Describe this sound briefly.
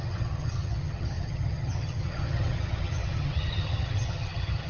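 Outdoor ambience: a steady low rumble like wind on the microphone, with scattered short, rising high chirps.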